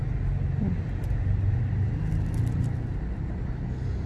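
A few faint, short crackles as fingers pick dry roots and old leaf bases off the stem of a rosette succulent being readied for repotting, over a steady low rumble.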